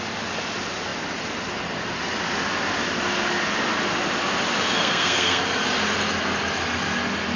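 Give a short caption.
Road traffic passing beside a sidewalk.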